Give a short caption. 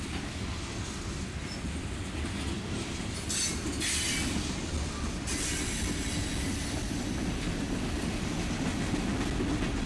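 A freight train of covered hoppers and tank cars rolling past close by. The steel wheels make a steady low rumble and clack over the rail joints, with high-pitched wheel squeal rising several times.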